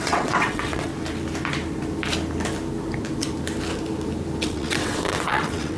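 Glossy magazine pages being turned by hand: a series of short papery rustles and flicks, the sharpest about five and a half seconds in, over a low steady hum.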